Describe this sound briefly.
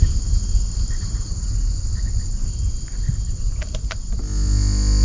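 Steady high-pitched insect buzzing over a low rumble.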